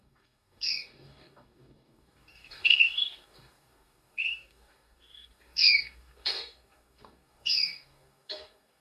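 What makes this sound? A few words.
canary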